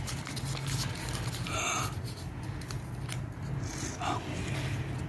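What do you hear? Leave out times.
A strip of paper being rolled tightly between the fingers into a thin tube: faint crackles and rustles of the paper.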